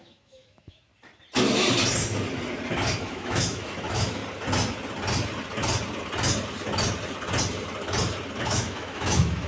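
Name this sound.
tractor engine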